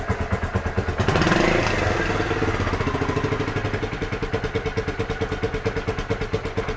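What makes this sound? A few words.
motorcycle engine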